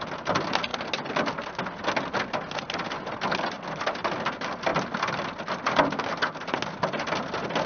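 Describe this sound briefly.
Hail and heavy rain pelting a car's windshield and roof, heard from inside the cabin as a dense, unbroken clatter of impacts.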